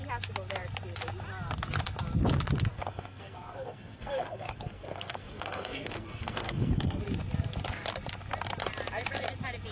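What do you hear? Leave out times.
Indistinct voices of people talking in the background, with scattered sharp clicks and knocks over a steady low hum.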